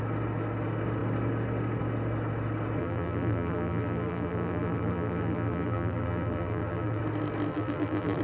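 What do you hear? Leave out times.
Ford Fiesta R2T rally car's turbocharged 1.0-litre three-cylinder engine idling steadily, heard from inside the cabin.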